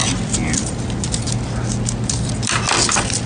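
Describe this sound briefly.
Scissors snipping along the edge of a book-jacket cover, and the cover crinkling as it is handled: a handful of short, sharp sounds spread out over a steady low hum.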